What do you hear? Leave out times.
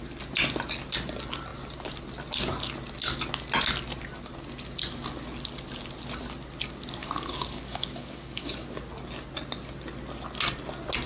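Close-miked eating sounds.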